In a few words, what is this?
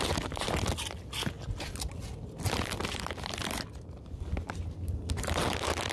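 dog chewing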